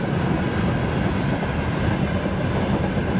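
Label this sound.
freight train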